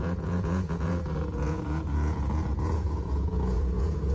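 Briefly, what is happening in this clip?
Mazda RX-7 FC's naturally aspirated 13B rotary engine running just after start-up, idling through its exhaust.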